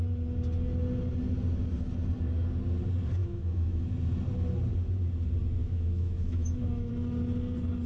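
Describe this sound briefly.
Volvo EC700CL excavator's diesel engine running with a steady, even drone, heard from inside the cab while the machine digs and swings its bucket.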